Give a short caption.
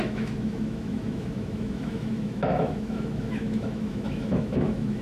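A few sharp knocks and clatters of small hard decorations being handled and put in place.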